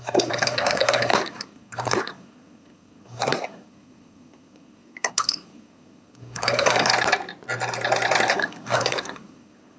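Sewing machine stitching in short bursts, starting and stopping under the foot pedal about seven times with silent pauses between. Several of the runs end in a sharp click.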